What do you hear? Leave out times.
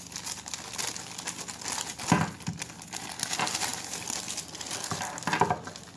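Plastic wrapping crinkling and crumpling as it is pulled off a pistol, with a few sharp knocks as things are handled and set down.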